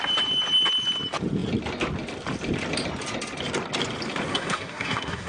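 Boat trailer being hand-pulled: a high steady squeal for about a second near the start, from its sticking brakes, then the rattle and rumble of the trailer rolling over gravel, with a vehicle engine idling underneath.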